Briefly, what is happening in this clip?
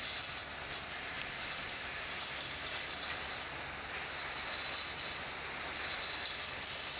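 Dredger rainbowing: a jet of sand-and-water slurry arcing from the bow nozzle and crashing down onto the water, a steady rushing hiss.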